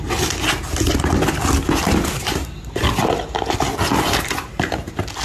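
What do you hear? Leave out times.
A cardboard parcel being opened by hand: packing tape tearing and cardboard flaps crinkling and scraping, in irregular bursts with short pauses between.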